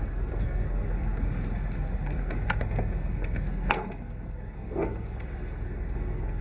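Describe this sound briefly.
Volkswagen L80 truck's diesel engine idling with a steady low rumble.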